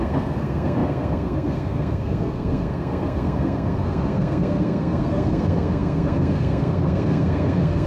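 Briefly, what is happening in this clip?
Trensurb electric commuter train running at speed, heard from inside the carriage: a steady rumble of wheels on the rails with a faint steady whine above it.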